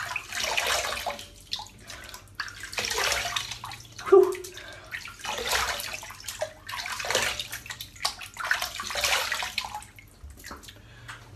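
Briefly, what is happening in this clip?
Water splashing in about five separate bursts as a face is rinsed with tap water after a wet shave.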